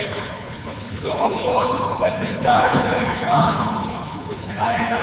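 Several people talking in a large sports hall, voices echoing off the walls.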